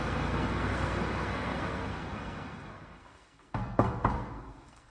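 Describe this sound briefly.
A car passes on a city street.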